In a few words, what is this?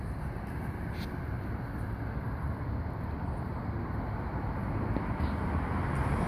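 background noise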